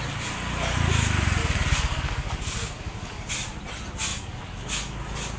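Open-air market lane ambience. A small motor engine runs close by for about two seconds, loudest about a second in. Then steady walking-pace footsteps tick on the wet pavement over a background hiss.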